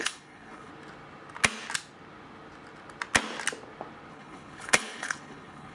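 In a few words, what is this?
airsoft pistol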